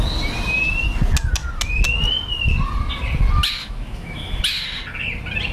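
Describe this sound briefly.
White-rumped shama (murai batu) giving fast, aggressive fighter calls.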